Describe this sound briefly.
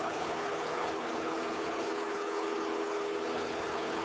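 Single-engine light aircraft's piston engine and propeller running at steady high power during the takeoff roll, heard from inside the cockpit as a constant loud drone.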